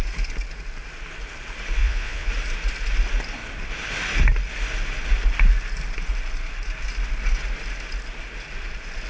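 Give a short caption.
Downhill mountain bike rattling over a rocky trail, with wind rushing over a helmet-mounted camera's microphone.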